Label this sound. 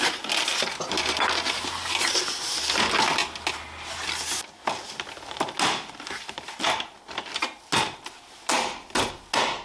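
ratchet wrench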